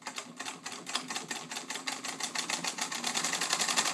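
Singer 66 sewing machine, fitted with an upgraded motor, stitching through three layers of thick cotton webbing. It makes a rapid, even clatter of stitches that speeds up and grows louder toward the end.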